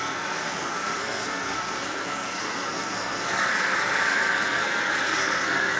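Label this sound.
fibre opening machine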